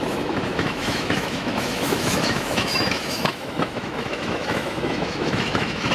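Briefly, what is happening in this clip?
Empty stake-sided freight wagons rolling past at close range.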